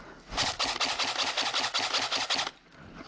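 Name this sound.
airsoft rifle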